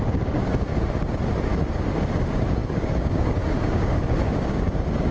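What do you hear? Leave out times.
Phoenix bass boat under way at speed: a loud, steady rush of wind and water over the hull, with the outboard motor running underneath.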